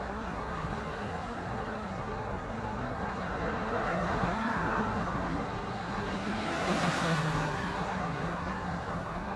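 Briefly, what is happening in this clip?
Road traffic noise.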